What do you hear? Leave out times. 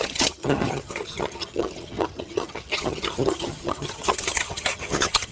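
A person eating spiced sheep's head close to the microphone: irregular biting, chewing and crunching, a quick run of small clicks and wet strokes.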